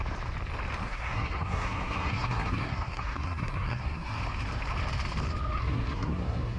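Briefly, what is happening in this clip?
Steady wind noise buffeting an action camera's microphone as a mountain bike descends at speed over rough grass, with a few sharp knocks from the bike over bumps.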